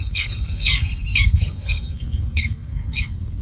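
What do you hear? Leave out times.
Wind rumbling on the microphone over open water.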